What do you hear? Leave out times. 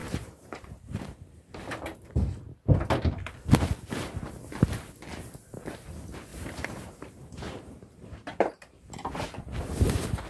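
Handling noise from a camera carried in a coat pocket: fabric rubbing over the microphone with irregular knocks and thumps as the wearer moves.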